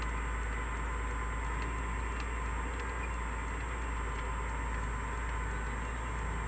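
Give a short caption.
Kenworth road train's diesel engine running as the truck drives along a dirt track.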